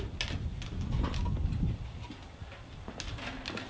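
Knocks, clicks and scrapes of a wooden-framed mortar rack of cardboard tubes being lifted and turned around by hand on a plywood board, in a burst in the first second and a half and again a little after three seconds.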